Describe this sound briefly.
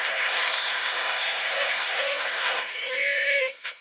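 Dremel rotary tool with a cut-off disc cutting into a plastic enclosure lid. Its motor whine dips and rises in pitch as the disc bites into the plastic and frees again.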